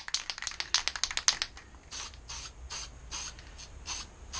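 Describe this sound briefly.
Aerosol spray can of high-temperature black paint shaken hard.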